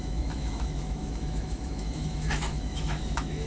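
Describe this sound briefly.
Guinea pigs and a rabbit chewing leafy greens: scattered faint crunches and clicks.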